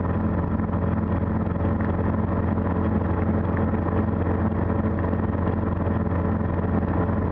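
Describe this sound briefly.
Calidus gyroplane's engine running steadily, throttled back, heard from inside the enclosed cockpit as an even drone with a low hum and several steady tones above it, unchanging throughout.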